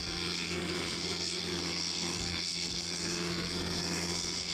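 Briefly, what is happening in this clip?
Diesel engine of a large John Deere farm machine running at a steady working speed with a constant hum.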